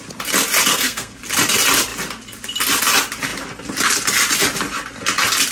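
Rustling and crackling of delivery packaging being pulled open by hand, in a string of short noisy bursts.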